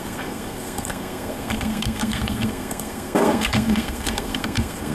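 Computer keyboard keys and mouse buttons clicking in short irregular clusters, the loudest and busiest run a little past halfway, over a faint steady low hum.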